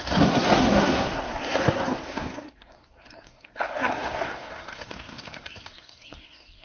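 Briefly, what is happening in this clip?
Dogs leaping into a shallow stream and splashing through the water.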